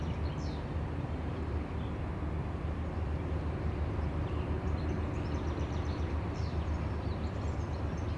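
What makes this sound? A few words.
ship engine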